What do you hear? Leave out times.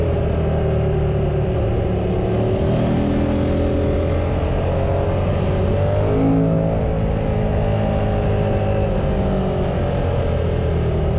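KTM 1290 R's V-twin engine running under way at road speed, its pitch repeatedly rising and falling as the throttle is opened and closed through the bends.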